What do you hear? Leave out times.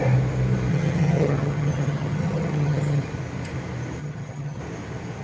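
A vehicle engine running steadily.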